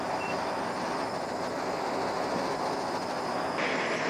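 Hand-held propane torch burning with a steady hiss as its flame preheats a thick quarter-inch aluminium brace and hull before welding.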